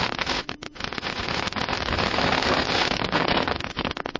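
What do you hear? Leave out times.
Electric motor and propeller with wind rush on a Bixler foam plane's onboard camera microphone: a loud, overdriven rushing noise with a few brief dropouts.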